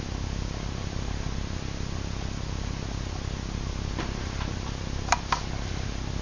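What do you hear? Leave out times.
Steady hiss and low hum of a webcam microphone's noise floor.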